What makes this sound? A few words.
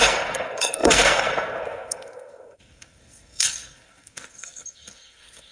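gunshot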